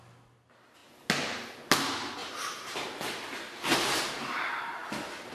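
A few sharp, irregular thumps and bangs, starting about half a second in, with the loudest hits about one and a half and three and a half seconds in, over a steady noisy background.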